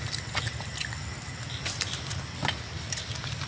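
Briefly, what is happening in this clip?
A macaque chewing fruit close up: scattered soft clicks and smacks over a steady low hum.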